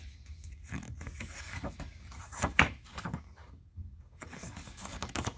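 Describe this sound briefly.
Glossy paper catalog pages being handled and turned by hand: rustling and crinkling with sharp snaps of paper.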